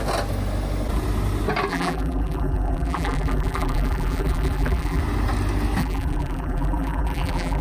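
Hidromek 102S backhoe loader's diesel engine running steadily under load as the backhoe bucket works the soil. Scattered knocks and scrapes of the bucket in earth, roots and stones.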